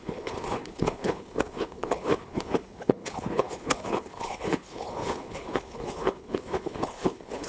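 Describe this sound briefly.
Close-up crunching of soft freezer frost ice being bitten and chewed.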